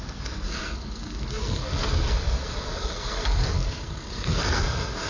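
Dirt jump bike riding over skatepark ramps: a low rumble of tyres rolling, swelling louder a few times.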